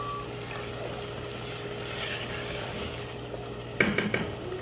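Mutton and spices frying in a steel pot, a faint steady sizzle as the masala is fried down. About four seconds in, a stirring spoon scrapes and knocks against the pot a few times.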